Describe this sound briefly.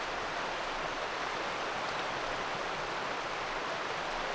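Shallow river water running steadily over a stony bed, an even rushing with no distinct splashes.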